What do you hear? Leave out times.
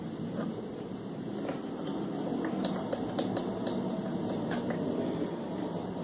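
Home-built OpenTempescope weather box making its cloudy weather: a steady hum from its mist maker and fan.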